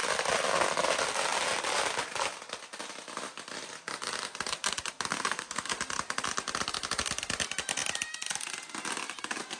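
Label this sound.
firecrackers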